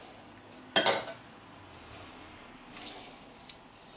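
One sharp clink against a ceramic mixing bowl about a second in, ringing briefly, then a softer wet squish near three seconds as a hand squeezes a lemon half over the bowl.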